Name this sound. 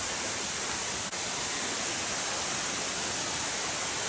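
hiss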